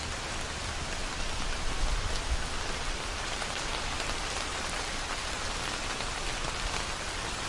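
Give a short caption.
Steady rain falling on grapevine leaves, with many individual drops striking close by as fine ticks over an even hiss.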